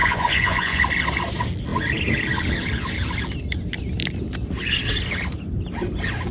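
A fishing reel whirring as the line goes out on a cast and is cranked back in, with a few light clicks about three and a half seconds in.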